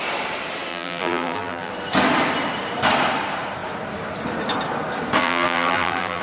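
Steady workshop noise with a few light metallic clinks as steel spokes are handled and threaded into a chrome motorcycle wheel rim. The noise level jumps abruptly several times.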